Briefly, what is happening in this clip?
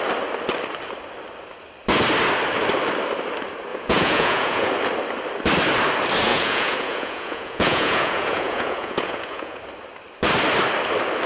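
A 64-shot, 1.25-inch firework cake (battery) firing in sequence.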